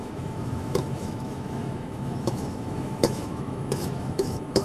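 Metal utensil scraping and tapping against a stainless steel mixing bowl as couscous is emptied onto a plate: scattered light clicks, about six, over a faint steady hum.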